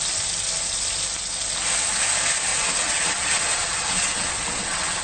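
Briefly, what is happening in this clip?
Ground chili, shallot and garlic spice paste sizzling in hot oil in an aluminium wok.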